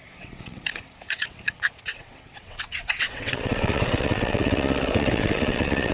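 Dirt bike engine quiet at first, with a few sharp clicks between about one and three seconds in. From about three and a half seconds in, the engine runs under throttle with a rapid, even pulse and grows louder.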